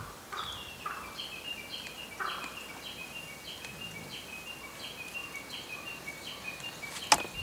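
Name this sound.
bird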